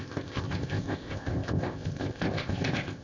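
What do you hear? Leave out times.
Phillips screwdriver working the screws of a desktop PC's CPU heatsink fan: irregular clicks, taps and metal scraping inside the steel case, with a few louder knocks.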